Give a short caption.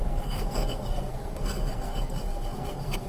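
Glass dip pen nib scratching across paper, close to the microphone, as words are written out.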